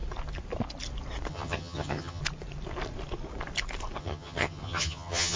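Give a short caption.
Close-miked eating sounds: chewing and mouth sounds on mouthfuls of rice and braised meat, with many short sharp clicks as chopsticks touch and scrape the dishes.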